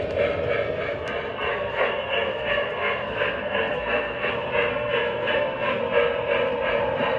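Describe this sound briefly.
Onboard Lionel Legacy sound of an O scale PRR T1 Duplex model steam locomotive: rhythmic steam chuffing as the train runs.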